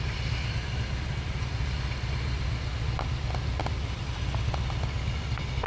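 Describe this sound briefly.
Motorcycle engine running low and steady at slow riding speed, with a few faint light clicks.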